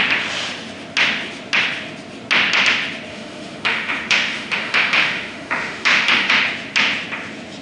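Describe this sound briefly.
Chalk writing on a blackboard.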